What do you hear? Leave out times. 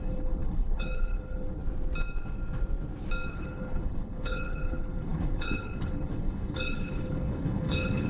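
Narrow-gauge steam tank locomotive 99 2323 (DR class 99.32) running slowly.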